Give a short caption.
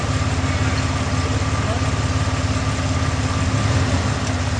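Vehicle engine idling steadily: a low, even hum that holds at one pitch throughout.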